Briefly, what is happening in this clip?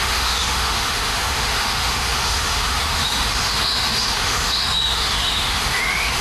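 Heavy rain falling steadily.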